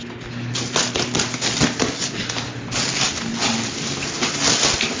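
Clear plastic stretch wrap being pulled off a machine and bunched up, crinkling and crackling in quick irregular rustles that grow busier and louder in the second half.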